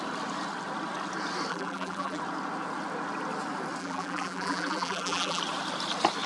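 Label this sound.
water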